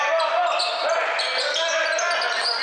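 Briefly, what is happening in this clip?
Basketball game on a wooden court: the ball bouncing as it is dribbled, many short sharp strikes, over players and spectators calling out, all echoing in a large sports hall.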